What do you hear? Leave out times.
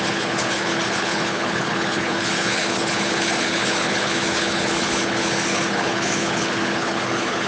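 Panasonic microwave oven running, with a steady transformer hum and a raspy buzzing hiss from plasma burning around a halogen downlight inside.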